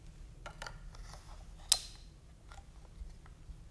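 Plastic data logger being slid into its plastic wall bracket: a few faint clicks and rubs, then one sharp click about two seconds in as it snaps into place.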